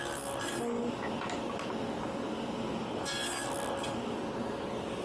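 Wooden rail tenons scraping as they are pushed into a stile's groove for a test fit. There are two short rubbing bursts, one at the start and one about three seconds in, over a steady background machine hum.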